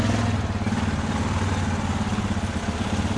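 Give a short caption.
Dirt bike engine running steadily under load, its pitch rising and falling with the throttle.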